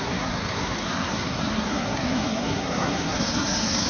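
BMW X5's two-litre twin-turbo engine idling, a steady low hum with one constant tone.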